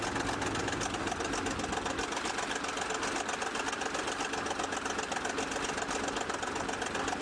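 Old 20-ton crawler dozer's engine running steadily at idle, close by, with a fast, even beat of firing strokes.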